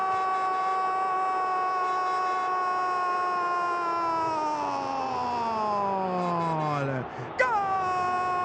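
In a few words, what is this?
commentator voice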